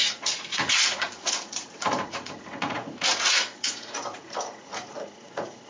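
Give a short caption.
African grey parrot's claws and beak scraping and knocking on a wooden door and its peg rack as it climbs.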